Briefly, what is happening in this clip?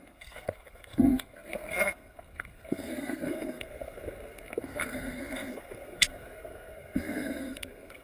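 Water heard through a camera's underwater housing while snorkeling.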